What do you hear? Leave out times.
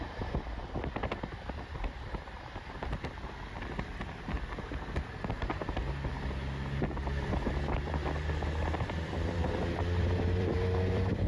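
Wind buffeting the microphone over a steady low rumble.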